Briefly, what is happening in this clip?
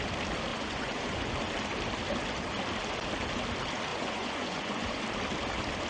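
Small rocky moorland stream running steadily over stones, with an even rushing sound throughout.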